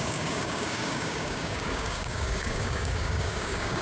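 Small wood campfire crackling steadily with a few faint pops, while wind buffets the microphone with a low rumble from about halfway through.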